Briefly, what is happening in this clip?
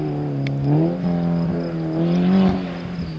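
Mitsubishi Lancer rally car's engine revving hard and dropping again and again as it accelerates out of and lifts into corners, the pitch climbing and falling many times. It grows louder whenever the car passes close.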